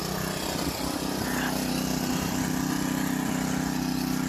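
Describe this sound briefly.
Small engine of a water pump running steadily while it drains a pond.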